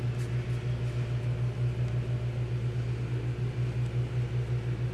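A steady low mechanical hum, even and unbroken, with nothing sudden in it.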